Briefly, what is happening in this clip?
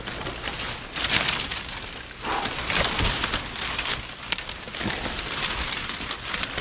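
Footsteps pushing through dense brush.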